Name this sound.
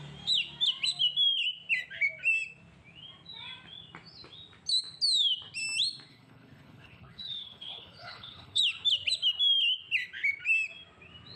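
magpie-robin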